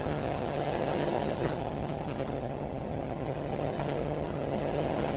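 Steady, low wind rumbling through a room, with a few faint ticks.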